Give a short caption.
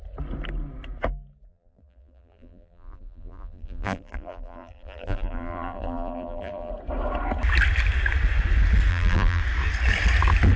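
Muffled underwater rumble with scattered clicks and knocks.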